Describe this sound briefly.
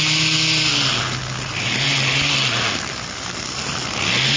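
Cordless battery grass trimmer spinning plastic trimmer line through grass: a motor whine with a hissing swish of line on grass. The motor is run in spells, spinning up and winding down.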